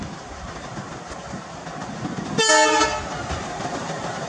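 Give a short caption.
Indian Railways diesel-hauled passenger trains passing at close range.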